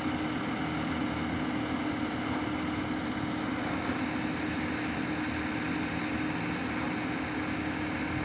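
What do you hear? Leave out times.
Kobelco 220 excavator's diesel engine running steadily, with a constant hum.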